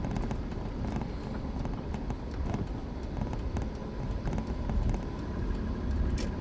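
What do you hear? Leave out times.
Road and engine noise heard inside a moving car's cabin.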